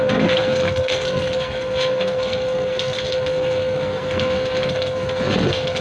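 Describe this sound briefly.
Electric arc welding on a steel-tube frame.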